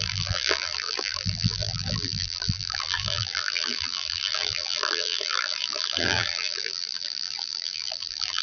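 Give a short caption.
Spring water trickling out between rocks.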